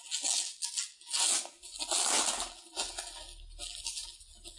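Plastic shrink-wrap being torn and crinkled off a stack of game cards, in several short crackly bursts. The loudest rip comes a little past two seconds in.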